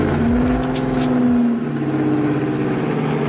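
Porsche 911's flat-six engine running steadily, its note shifting slightly about halfway through.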